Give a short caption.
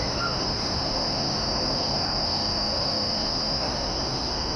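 Night insect chorus, crickets trilling steadily in one high-pitched tone.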